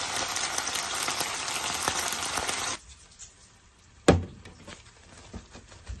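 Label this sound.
plastic wrap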